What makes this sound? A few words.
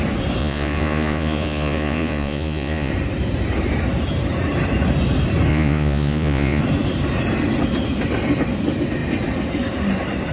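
freight train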